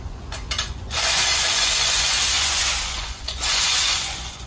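Rough scraping, rubbing noise in two stretches: one of about two seconds starting about a second in, then a shorter one near the end.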